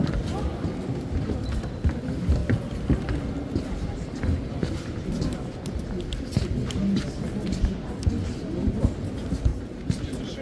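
Indistinct murmur of many voices echoing in a large stone church, with scattered footsteps on the stone floor.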